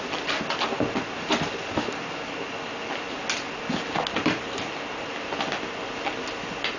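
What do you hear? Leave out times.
A young kitten's claws and body scratching and rustling on a chair seat as it plays.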